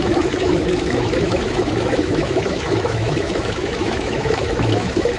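Mount Fuji spring water trickling and splashing down volcanic rock, and into a plastic bottle held under the stream to fill it.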